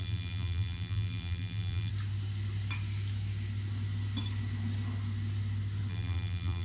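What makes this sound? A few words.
cutlery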